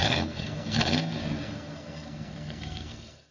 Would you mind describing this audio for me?
Idle rev sound.
auto, automobile, burble, car, dragster, drive, engine, fast, hot-rod, idle, ignition, machine, modified, motor, mustang, racing, rev, revving, start, starting, throaty, tuned, vehicle, vroom